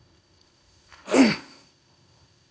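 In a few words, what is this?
person breathing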